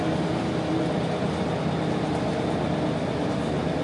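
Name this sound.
bus engine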